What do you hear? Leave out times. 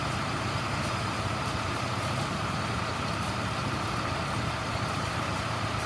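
Diesel engine of a 2008 International WorkStar vacuum truck running steadily while its Vac-Con boom is worked, with a steady whine above the engine's low drone.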